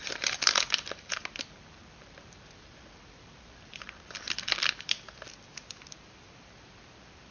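Thin plastic piping bag crinkling as it is handled and filled with chocolate frosting from a small spoon, in two bursts of crackling about four seconds apart.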